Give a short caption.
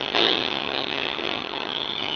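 R46 subway cars rolling past along a station platform, the wheels clicking sharply over rail joints.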